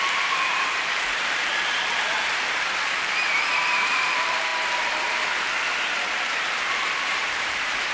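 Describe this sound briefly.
Concert-hall audience applauding steadily, with scattered voices calling out over the clapping.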